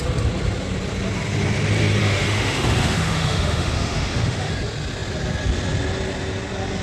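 City street traffic noise, a steady rumble that swells as a vehicle passes about one and a half to two and a half seconds in.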